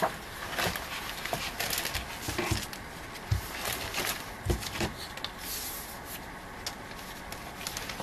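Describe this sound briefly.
Sheets of patterned scrapbook paper and sticker sheets being handled and flipped through, paper rustling in uneven spells with light clicks and a few soft knocks.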